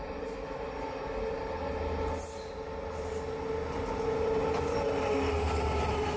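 Passenger train running along the track, heard from on board: a steady rumble of wheels on rail with a pitched whine over it, growing louder about four to six seconds in.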